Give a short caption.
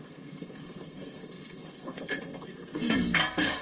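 Pot of chicken curry bubbling steadily as it simmers, with small crackling pops throughout.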